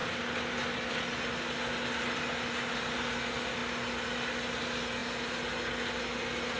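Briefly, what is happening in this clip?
Two small electric model trains running continuously around their track loops: a steady whirr of the locomotives' motors and wheels on the rails, with a constant low hum underneath.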